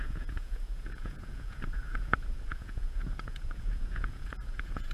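Wind rumbling on the microphone, with scattered short rustles and clicks.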